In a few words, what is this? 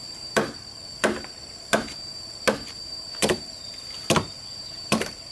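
wood striking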